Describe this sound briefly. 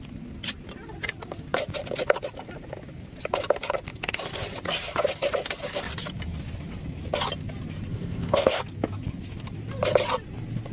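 Steel trowel scraping and knocking on concrete in a wooden mould, with a gravelly concrete mix poured and spread: an irregular run of short scrapes, clinks and knocks.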